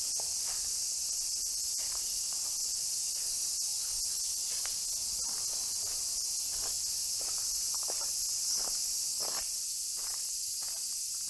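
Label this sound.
insects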